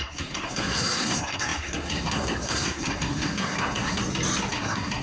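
Mechanical milking machine running: a steady hum from the vacuum system with fast, regular ticking, and a short hiss about half a second in.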